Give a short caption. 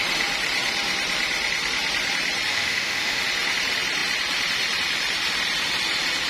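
Band sawmill cutting lengthwise through a teak log: a steady, unbroken noise from the blade running through the wood and the mill's motor, with no pauses.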